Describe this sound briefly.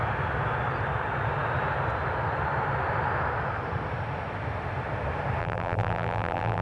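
Boeing 737-800 jet engines running at rising power as the airliner begins its takeoff roll. A steady jet noise swells in loudness.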